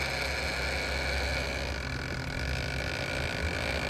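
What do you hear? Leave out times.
A sportfishing boat's engine drones steadily while trolling, with the rush of the wake and wind over it.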